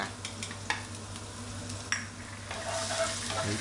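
Minced garlic sizzling steadily in hot rendered pork lard in a nonstick pan, with a wooden spatula stirring it.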